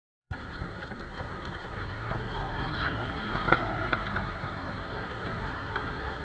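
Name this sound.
water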